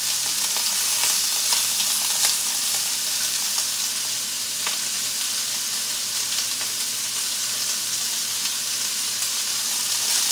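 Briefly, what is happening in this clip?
Lamb chops searing in hot cast-iron skillets.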